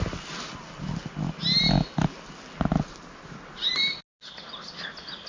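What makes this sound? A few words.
animal call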